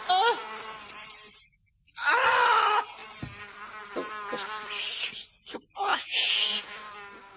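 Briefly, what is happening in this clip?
A buzzing that wavers up and down in pitch, mixed with wordless moans and grunts.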